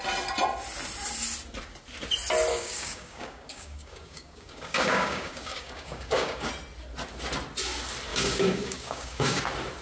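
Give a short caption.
Irregular scraping, knocking and clatter of hand tiling work as wall tiles and tools are handled and set against the wall.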